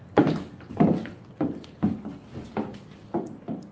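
Footsteps of 6-inch high-heel platform mules on a hardwood floor: sharp heel clacks at a steady walking pace, about two a second, fading in the last second.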